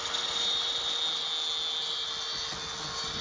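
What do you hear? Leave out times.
Angle grinder running at full speed and grinding metal, throwing sparks.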